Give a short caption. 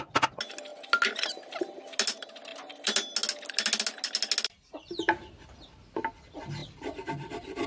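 A wide wood chisel chopping into a timber beam to clear the waste of a joint.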